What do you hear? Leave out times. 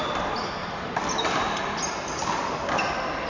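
Rubber handball being struck and smacking off the wall and court floor in a series of sharp hits during a rally, with short sneaker squeaks on the court floor in between.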